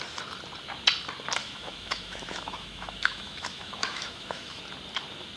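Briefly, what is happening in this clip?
A person chewing and slurping instant noodles close to a clip-on microphone.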